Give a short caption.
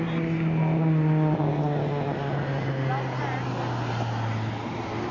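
Several car engines running on a race circuit, heard from trackside as a continuous mix of engine notes that rise and fall as the cars accelerate and slow.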